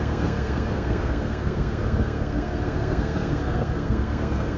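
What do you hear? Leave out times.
ATV engine running steadily under way at about 30 km/h.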